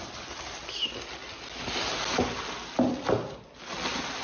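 Thin plastic shopping bag crinkling and rustling as it is wrapped and bunched around a container. A few sharp knocks come around the middle.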